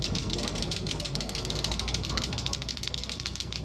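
Busy market ambience: a murmur of background voices over a low rumble, with a rapid, evenly spaced clicking that goes on throughout.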